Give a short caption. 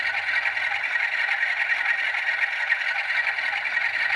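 Recorded Class 47 diesel locomotive engine sound (Sulzer 12LDA28 twelve-cylinder) from a model-railway DCC sound decoder, running steadily through a series of small model-locomotive speakers.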